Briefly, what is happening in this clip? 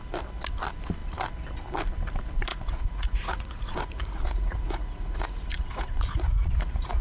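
A person chewing crunchy raw vegetables close to the microphone: a run of sharp, irregular crackles and clicks.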